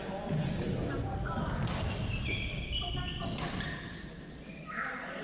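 Reverberant indoor badminton hall: background chatter of players across several courts, sharp racket hits on the shuttlecock (the clearest about two and three and a half seconds in), and a few short high squeaks.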